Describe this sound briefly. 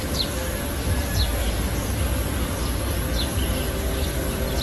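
A bird calling in the background.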